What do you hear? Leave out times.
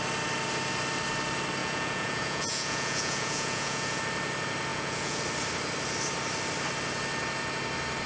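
Truck engine and its hydraulic system running steadily to work an Altec DC47TR digger derrick's boom, with an even whine.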